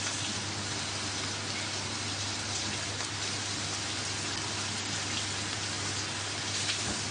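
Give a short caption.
Food sizzling in hot oil in a frying pan.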